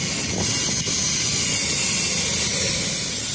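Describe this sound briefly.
Handheld angle grinder with an abrasive disc grinding rust and paint off the steel collar and cylinder of an old 30-ton hydraulic jack, a harsh steady hiss over the motor's whine.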